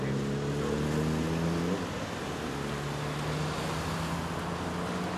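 Suzuki sport motorcycle engine idling, its pitch creeping up slightly over the first two seconds, with a brief break about two seconds in before it settles into a steady idle.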